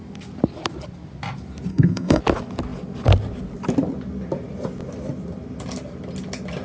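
Handling noise of a phone and small objects: scattered clicks and taps, with a cluster of sharp knocks about two seconds in and another knock a second later as the phone is set down on a surface.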